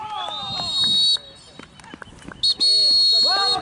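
Referee's whistle blown in two long, steady, high-pitched blasts about a second and a half apart, the first sliding up in pitch as it starts, signalling a goal. Players' short shouts come between and around the blasts.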